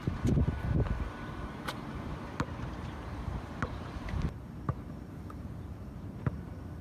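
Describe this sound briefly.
Basketball bouncing on an outdoor asphalt court as it is dribbled and shot: irregular sharp thuds, a few of them louder, over a steady low background noise.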